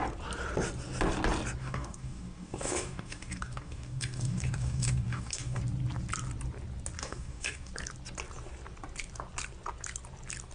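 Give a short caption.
Close-miked biting and chewing on spicy braised beef feet.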